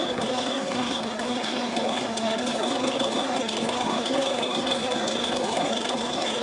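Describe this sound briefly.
Small metal lathe running steadily with its four-jaw chuck spinning while a journal is turned on a steel crankshaft blank made from a high-strength bolt.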